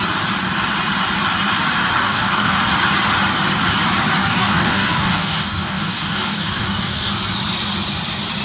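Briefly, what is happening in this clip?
Red MD 902 Explorer air-ambulance helicopter running on the ground with its main rotor turning: a steady turbine whine and rush.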